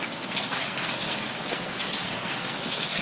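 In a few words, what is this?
bird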